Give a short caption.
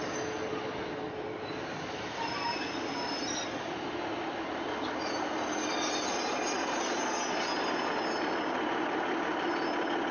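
Northern Class 150 Sprinter diesel multiple unit running into the platform. The engine and wheels on the rails grow steadily louder as it approaches. High-pitched squeals come in as it slows alongside.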